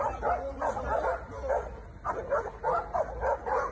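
Large dogs barking repeatedly in quick succession, about two or three barks a second. It is defensive barking at a man confronting them in the street.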